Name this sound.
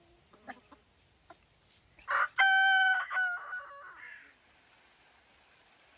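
rooster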